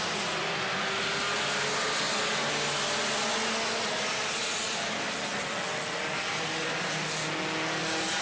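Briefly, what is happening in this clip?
A field of four-cylinder enduro race cars running together around the oval. Their many engines overlap into one steady, loud sound whose pitches keep rising and falling as cars pass and rev.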